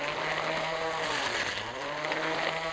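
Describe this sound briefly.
Cordless battery grass trimmer's electric motor whining as it cuts tall grass and weeds. Its pitch dips and recovers over and over as the cutting head bogs down in the thicker growth.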